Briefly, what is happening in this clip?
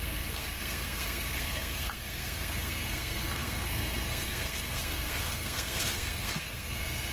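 Fried plantain slices and metal tongs clicking and clattering on a plate and paper towels as the slices are laid out.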